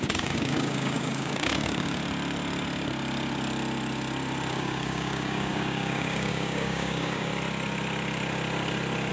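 Gambino GX200-type 6.5 hp single-cylinder OHV gasoline engine running steadily. A brief knock about one and a half seconds in is followed by an even run.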